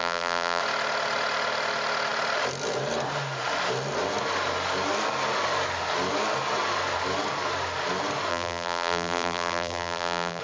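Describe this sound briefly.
Alfa Romeo Giulia's turbocharged engine running through a newly fitted aftermarket air intake. It idles steadily.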